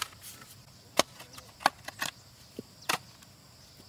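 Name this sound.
knocks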